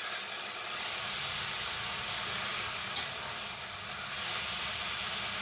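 Bhindi masala (chopped okra with onions and spices) sizzling in oil in a metal pan as it is stirred with a spoon: a steady hiss, with one sharp click about three seconds in.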